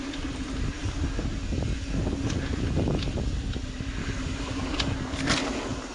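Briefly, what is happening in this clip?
A mountain bike rolling downhill on a dirt trail: wind buffeting the GoPro microphone over the rumble of knobby tyres on dirt, with frequent clicks and rattles from the bike over bumps and a steady buzz underneath.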